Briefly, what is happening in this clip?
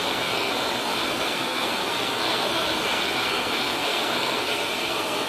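Steady, even rushing noise that holds at the same level throughout, with no distinct events.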